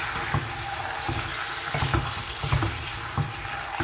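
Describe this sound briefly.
Potatoes and chicken sizzling in a pot with little water on a gas burner, stirred with a wooden spoon. A steady frying hiss runs throughout.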